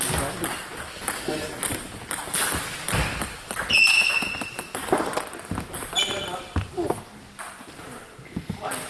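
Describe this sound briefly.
Table-tennis balls clicking on tables and bats from the games at the surrounding tables, scattered and irregular, echoing in a sports hall. A few short high-pitched squeaks and background voices are mixed in.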